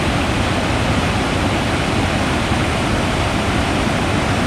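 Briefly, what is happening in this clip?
Steady rush of fast-flowing water, river rapids or a waterfall.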